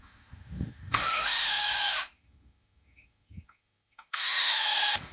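Power drill run twice against a timber beam, each run lasting about a second at a steady pitch, the second a little shorter.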